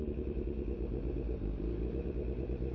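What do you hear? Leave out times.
BMW S1000R's 999 cc inline-four engine accelerating through the gears. Its pitch climbs and drops sharply again and again as the quickshifter shifts up, with a few slower falling sweeps as it slows and shifts down.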